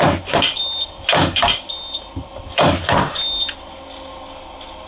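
Battery spot welder firing on the tops of the cells in an 18V DeWalt NiCd/NiMH pack: three welds about 1.3 s apart, each a pair of sharp bursts followed by a short high beep.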